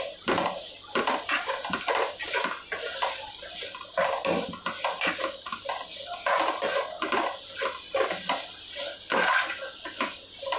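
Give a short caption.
A spatula stirring sliced onions and green chilies in a non-stick pan, with many short knocks and scrapes against the pan. Underneath is a light, steady sizzle of the onions frying in oil.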